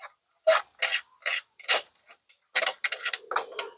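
Light clicks and knocks from hands handling the Powerwinch's plastic top winch cover while taking out its toggle switch. There are four spaced about half a second apart, then a quicker cluster near the end.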